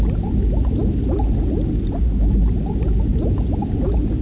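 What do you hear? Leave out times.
Steady underwater bubbling and gurgling over a low rumble, unbroken throughout.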